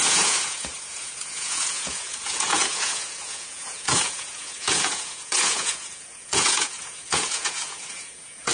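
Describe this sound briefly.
Machete chopping dry branches.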